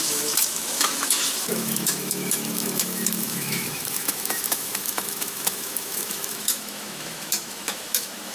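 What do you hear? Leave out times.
Food frying on a flat steel street-stall griddle: a steady sizzle.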